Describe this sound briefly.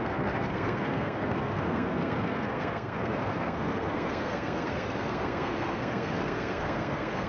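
Steady, even rush of wind buffeting a helmet camera's microphone on a motorcycle moving at highway speed.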